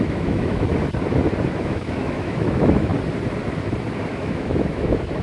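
Rough sea surf breaking and washing over shoreline rocks, a steady rushing wash with uneven swells, with wind buffeting the microphone.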